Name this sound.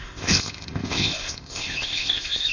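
fishing reel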